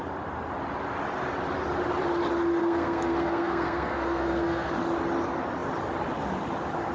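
Steady motorway traffic noise from vehicles passing beneath the bridge. It swells to a peak about two and a half seconds in, with a steady hum that holds through the second half.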